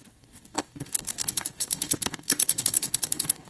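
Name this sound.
bolts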